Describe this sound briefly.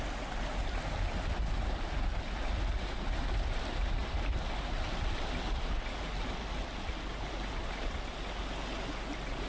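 River water rushing steadily over gravel shallows, with wind buffeting the microphone in low gusts.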